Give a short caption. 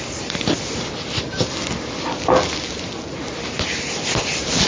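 Hands pressing a brown-sugar rub onto browned pork chops, with scattered light taps and clinks against a glass baking dish and small glass bowl.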